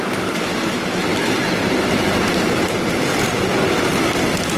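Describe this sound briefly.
Intermodal freight train carrying road semi-trailers rolling past at speed: a steady rush of wheels on rail and wagon noise.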